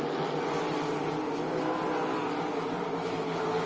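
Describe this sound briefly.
A field of 305 sprint cars racing on a dirt oval, their small-block V8 engines running hard. Several engine notes overlap, rising and falling as the cars go through the turns.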